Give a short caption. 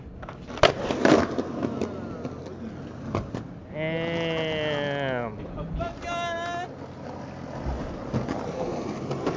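Skateboard wheels rolling on rough concrete.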